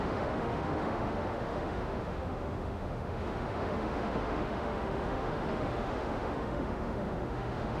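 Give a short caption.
Ocean surf washing onto a sandy beach.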